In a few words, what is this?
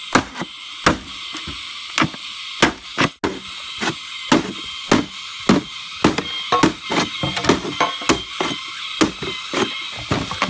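wood chopping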